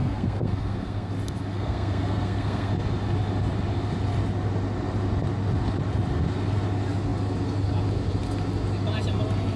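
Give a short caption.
Steady low hum of a running engine, with faint voices in the background.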